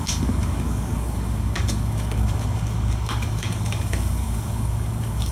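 A few faint clicks, spread out, over a steady low hum: quiet handling of the tool and strap.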